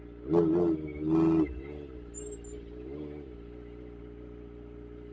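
Kawasaki ZX-25R's four-cylinder engine running steadily at idle, with two short louder sounds in the first two seconds.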